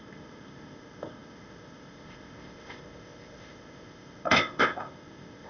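Two quick, sharp clinks of a metal utensil against a dish about four and a half seconds in, over a steady low electrical hum with a few faint ticks.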